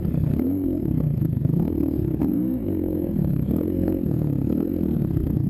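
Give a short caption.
Dirt bike engine ridden hard.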